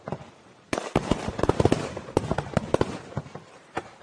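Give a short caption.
Fireworks display.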